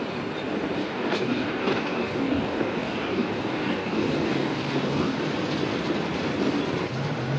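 Covered goods wagons rolling slowly along a siding behind a small diesel shunting locomotive: a steady rumble and rattle of wheels on rails, with a couple of faint knocks about a second in.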